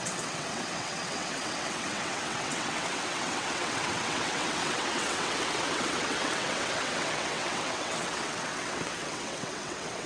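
Steady rush of storm runoff water flowing along and across the road, growing louder in the middle and easing again toward the end.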